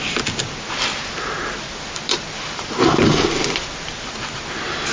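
Flat steel knife slicing thin discs off the cut top of an Echinopsis cactus rootstock to freshen the graft surface: a few soft clicks, a sharp click about two seconds in and a short scraping crunch about a second later.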